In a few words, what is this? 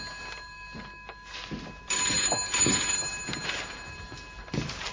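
telephone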